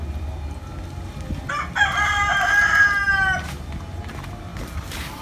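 A rooster crows once about two seconds in, a single call of nearly two seconds whose pitch drops slightly at the end.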